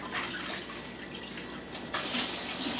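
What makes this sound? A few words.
water tap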